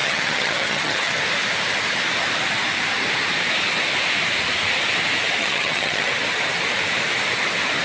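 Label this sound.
waterfall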